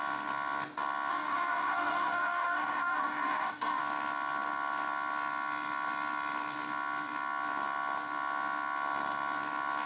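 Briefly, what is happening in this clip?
Grovers inverter TIG (argon-arc) welder's arc burning.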